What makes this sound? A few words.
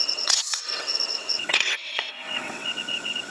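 cricket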